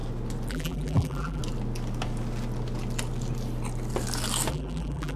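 Close-up biting and chewing of crunchy nacho-cheese taco shells: scattered small crackles, then one louder crunch about four and a half seconds in, over a steady low hum.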